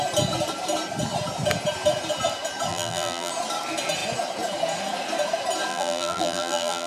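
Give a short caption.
Dozens of traditional Provençal sheep bells (platelles, piques, clavelas and redons) on Mérinos d'Arles sheep and Rove goats, clanking and jangling together as the flock walks. The many different bells make a dense, continuous jangle.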